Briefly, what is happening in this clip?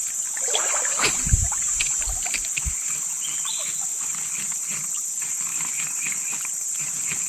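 Steady, high-pitched drone of insects, likely a tropical chorus of cicadas or crickets.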